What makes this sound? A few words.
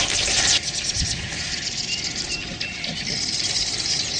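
birds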